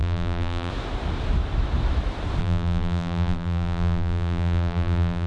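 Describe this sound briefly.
Strong wind buffeting the microphone with a heavy low rumble, over the wash of surf breaking on a sandy beach.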